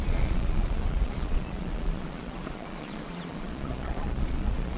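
Wind rumbling on the microphone over lapping water, with one sharp click just after the start.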